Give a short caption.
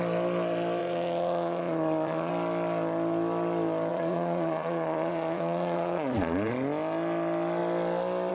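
Side-by-side UTV engine held at high revs as it churns through deep mud and water.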